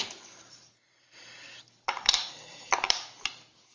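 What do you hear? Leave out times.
Hand-tool work on small pieces of Pacific yew at the bench: a run of sharp wooden clicks, knocks and short scrapes.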